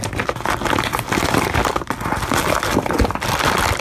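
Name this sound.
plastic bag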